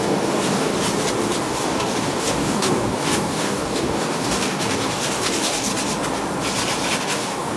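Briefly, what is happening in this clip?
A cloth rubbing in quick repeated strokes across the GPU cores of a Radeon HD 6990 graphics card, wiping off old thermal compound.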